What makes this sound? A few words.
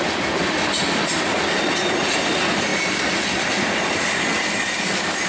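freight train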